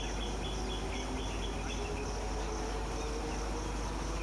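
Insects chirping in a steady pulsing rhythm, about two pulses a second, with a quick run of higher chirps in the first two seconds, over a low steady rumble.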